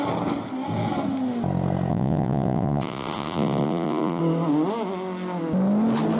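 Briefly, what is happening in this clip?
Rally car engines on gravel stages, a run of short clips: engines revving hard, dropping and picking up again as the cars slide through corners.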